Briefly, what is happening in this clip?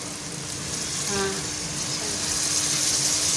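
Beef liver pieces in oily masala sizzling as they fry in an aluminium karahi.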